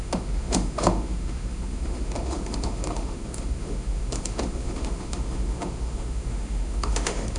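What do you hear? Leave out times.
Scattered faint metallic clicks and ticks as a screwdriver turns and seats a small screw in the steel carriage-lock mechanism of a 1920s Monroe mechanical calculator, over a low steady hum.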